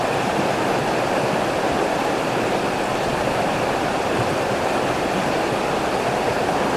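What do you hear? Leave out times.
Shallow rocky stream flowing over stones in riffles: a steady, even rush of water.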